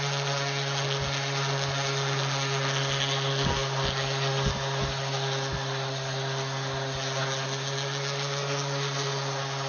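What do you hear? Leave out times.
DeWalt random orbital sander with 220-grit paper switched on and running steadily against a wooden axe handle: a steady motor hum with the hiss of abrasive on wood, and a few brief low knocks.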